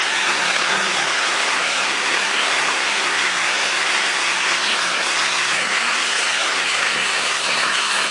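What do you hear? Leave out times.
Modified garden tractor engine running hard at steady high revs, under load as the tractor drags a weighted stoneboat sled.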